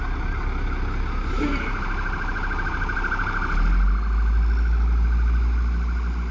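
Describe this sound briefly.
Peterbilt 320 garbage truck's diesel engine rumbling at idle.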